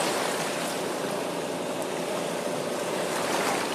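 Steady outdoor rushing noise with a faint, even motor hum underneath, like a boat motor running on open water.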